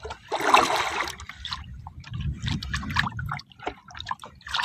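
Sea water splashing and trickling against the side of a small outrigger boat in irregular bursts, over a low rumble.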